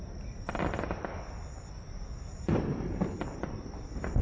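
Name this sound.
fireworks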